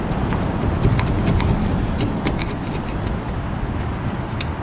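Old foam and weather-stripping adhesive being scraped and picked out of a car door's weatherstrip channel: irregular small clicks and scratches over a steady background hiss.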